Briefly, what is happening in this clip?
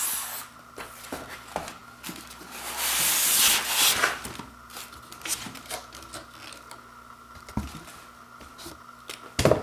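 Cardboard box flaps and foam packaging being handled: irregular rustling, sliding and scraping.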